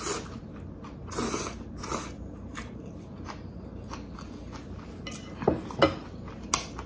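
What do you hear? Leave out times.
Close-up eating sounds of Korean thin wheat noodles in anchovy broth.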